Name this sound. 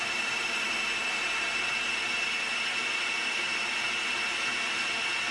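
citrus juicer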